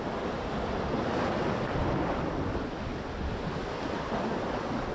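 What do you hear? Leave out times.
Sea waves washing against a rocky shore, with wind on the microphone.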